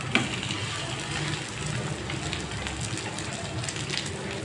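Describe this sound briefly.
Crepe parcels sizzling gently in a lightly oiled nonstick frying pan.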